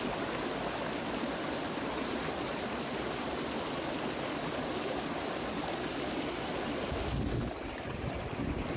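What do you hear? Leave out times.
Creek water rushing over rocks in shallow rapids.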